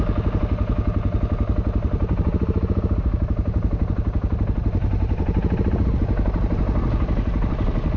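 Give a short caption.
A 650 cc motorcycle engine starts up and settles into steady, evenly pulsing running.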